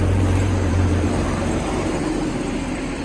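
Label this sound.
car engine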